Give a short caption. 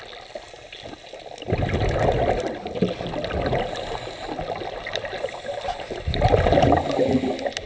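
Scuba regulator exhaust bubbles heard underwater.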